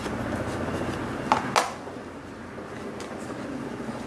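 Steady room hum with soft handling of a cotton shirt collar as its corner is pushed out, and two light clicks about one and a half seconds in, most likely the small scissors being set down on the cutting mat.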